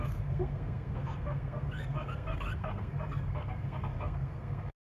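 Guinea pigs squeaking in a quick run of short, repeated calls, some rising in pitch, begging for a treat, over a steady low hum. The sound cuts off suddenly near the end.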